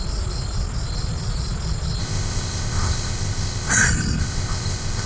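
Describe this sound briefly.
Crickets chirring steadily in the background, a fast even pulsing trill, over a low steady hum.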